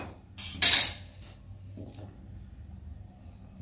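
A knife cutting through a woody cassava stem: a sharp cut right at the start and a second one about a second in, followed by a few faint handling clicks.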